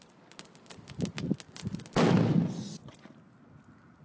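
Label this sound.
firecracker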